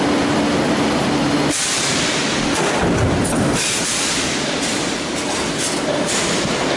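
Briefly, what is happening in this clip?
Metal stamping press running a progressive stamping die.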